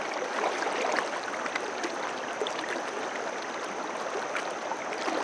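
Shallow rocky river running over a riffle: a steady rush of flowing water with small splashes and gurgles.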